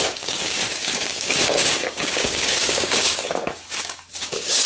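Star-print gift wrapping paper being torn off a package and crumpled by hand: irregular crinkling and ripping, with a brief lull about four seconds in.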